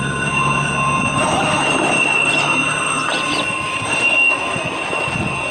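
Axial SCX6 rock crawler's electric drive whining steadily as it creeps over rock, with scattered scrapes and knocks of tires and chassis on stone. It gets briefly louder about four seconds in.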